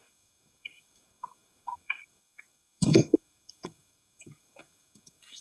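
A few faint clicks and ticks, with one louder knock, two hits in quick succession, about two and a half seconds in.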